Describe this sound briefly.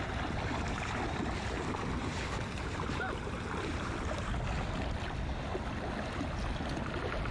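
Shallow beach water lapping and washing steadily.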